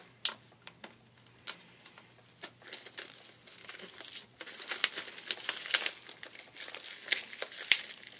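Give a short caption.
Plastic shrink-wrap on a trading-card box being slit with a craft knife and peeled off by hand. Scattered sharp crackles come first.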